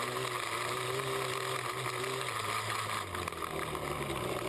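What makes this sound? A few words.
ATV engine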